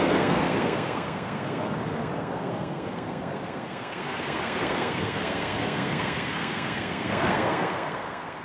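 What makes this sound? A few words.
sea waves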